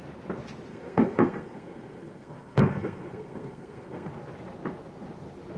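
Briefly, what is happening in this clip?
Aerial firework shells bursting.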